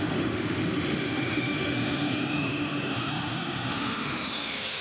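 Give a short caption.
Modified tractor-pulling tractor engines running hard.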